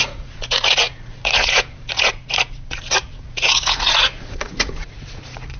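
Wet hydraulic cement being forced into a hole in a concrete wall with a steel trowel: a quick run of short, gritty scraping and squishing strokes that die away after about four seconds.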